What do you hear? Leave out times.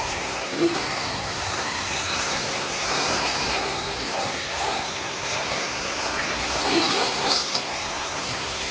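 Electric 1/8-scale RC truggies racing on a dirt track: high-pitched motor whines that rise and fall as the trucks accelerate and brake, over a steady rush of tyre and track noise.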